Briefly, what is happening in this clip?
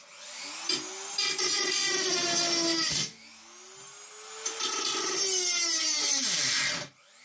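Handheld rotary multitool with a small disc spinning up with a rising whine and grinding into a thin metal rod, its pitch sagging under load.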